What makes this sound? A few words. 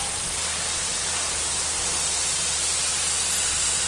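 borewell air blowout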